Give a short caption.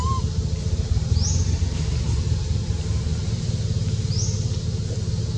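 Steady low rumble of a running engine.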